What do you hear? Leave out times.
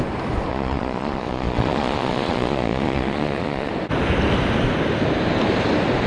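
Waves breaking and surf washing up the beach, with wind rumbling on the microphone, as a steady rushing noise.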